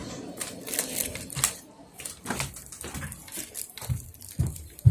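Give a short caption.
A screen door's handle and latch clicking and rattling as the door is opened.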